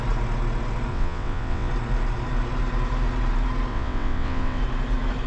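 Tractor diesel engine running steadily at an even, unchanging speed.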